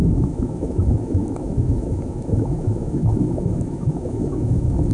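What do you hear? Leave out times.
Muffled underwater sound of a submerged camera: a continuous low churn of moving water with irregular knocks and bumps.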